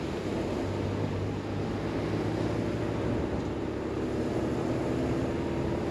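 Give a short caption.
BMW R 1150 RS boxer-twin engine running under way, with wind rushing over the microphone.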